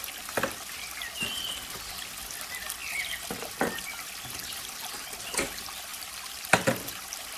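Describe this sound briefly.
Hard plastic toy animal figures set down one at a time into an empty plastic bin, each landing as a short clack on the plastic bottom, over a faint steady hiss.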